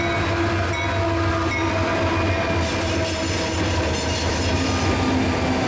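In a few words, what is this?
freight train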